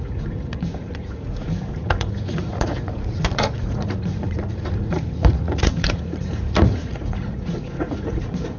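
Scattered light clicks and knocks from hands and tools working the upper radiator hose free in the engine bay, a few of them sharper, over a low steady hum.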